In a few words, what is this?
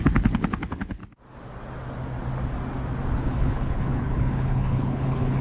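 helicopter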